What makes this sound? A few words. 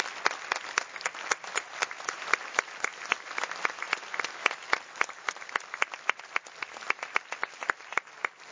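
applause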